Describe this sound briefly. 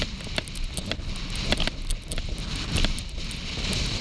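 Mountain bike tyres rolling fast over a dirt and gravel trail, with the crunch of loose stones and a constant clatter of rattles and clicks from the bike as it runs over the rough ground.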